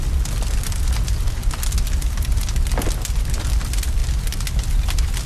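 Bonfire of dry branches burning, with dense, irregular crackling and popping over a steady low rumble.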